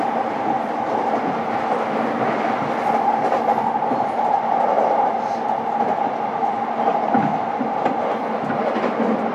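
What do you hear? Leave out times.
JR East E233-series electric commuter train heard from inside the passenger car while running steadily: a continuous rolling rumble with a constant hum, broken by scattered clicks and knocks from the wheels over the track.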